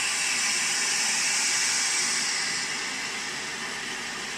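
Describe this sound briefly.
Silver fountain firework burning with a steady spraying hiss.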